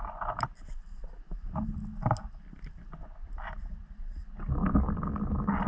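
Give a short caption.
Muffled underwater rumbling and sloshing from a spearfisherman moving through the water, heard through the camera's waterproof housing.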